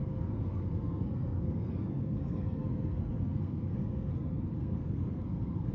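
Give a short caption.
Loud, steady cabin noise of a Boeing 737 MAX 8 climbing after takeoff: the CFM LEAP-1B engines and airflow, heard from a window seat over the wing, with a steady hum tone over the rumble.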